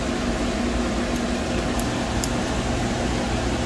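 Steady, quiet hum of running equipment with a faint low tone, fan-like. A few faint light clicks come from a small screwdriver tightening screws into a graphics card's circuit board.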